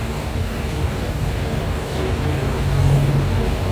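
Steady low rumble of room noise in a crowded pool hall, with no ball strike.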